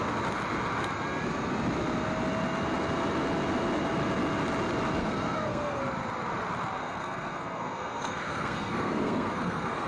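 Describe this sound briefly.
On-board sound of an Xray T4 electric RC touring car lapping at speed.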